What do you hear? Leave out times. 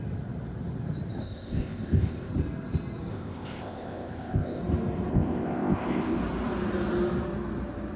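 Frecciarossa high-speed train rolling slowly through the station, its wheels clicking over rail joints and points again and again.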